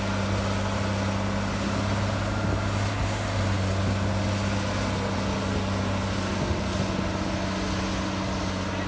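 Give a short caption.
Komatsu D53P bulldozer's diesel engine running with a steady low drone.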